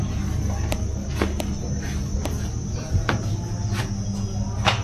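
Footsteps on a tiled porch, short sharp steps every half second to a second, over a steady high-pitched insect drone and a low hum.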